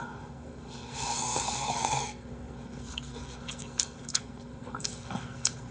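A person eating cup noodles: one long slurp lasting about a second, followed by a few light clicks of the utensil against the cup.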